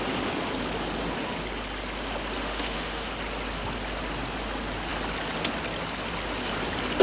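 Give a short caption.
Water rushing and splashing along the hull of a sailing barge under way, with a few sharp knocks.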